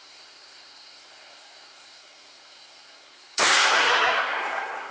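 A single shot from a 20-gauge single-shot shotgun firing a Remington rifled slug: one sharp, loud report about three and a half seconds in, ringing out and fading over the next second and a half.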